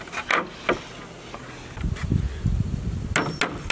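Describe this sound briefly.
Hammer driving nails into wooden pallet planks.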